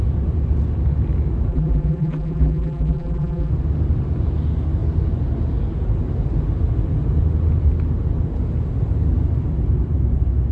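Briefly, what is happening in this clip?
A car driving along at a steady pace, heard from inside the cabin: a constant low rumble of engine and road noise.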